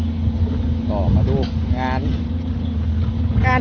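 SANY SY205C hydraulic excavator's diesel engine running steadily at working speed as the machine digs.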